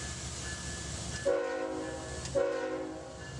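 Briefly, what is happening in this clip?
BNSF diesel freight locomotive rumbling slowly past a station platform.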